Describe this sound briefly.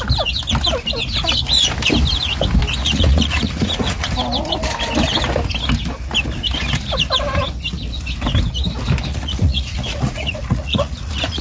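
Korean native chicken chicks peeping in quick high chirps as they peck at napa cabbage leaves and grain feed.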